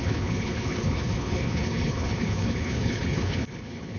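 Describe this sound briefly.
Bryant Plus 80 gas furnace's draft inducer fan running steadily with a hum, during the pre-purge before the gas valve opens; the hot-surface igniter is cracked, so nothing glows to light the burners.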